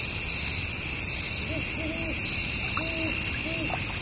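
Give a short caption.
Crickets trilling steadily in a high chorus, with frogs croaking in short runs of three or four low calls a few times.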